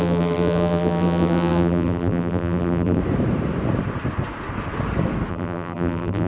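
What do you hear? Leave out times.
Car engine accelerating hard, rising in pitch.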